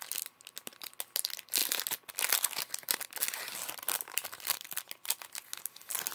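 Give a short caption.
Foil wrapper of a Pokémon XY booster pack crinkling and tearing as it is opened by hand, a dense run of sharp crackles.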